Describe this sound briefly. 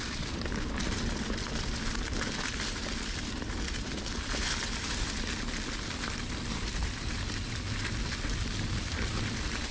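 Fezzari Cascade Peak mountain bike rolling along a leaf-strewn, rocky trail: tyres crackling over dry leaves and stones and the bike rattling, over a steady rumble of wind on the camera's microphone.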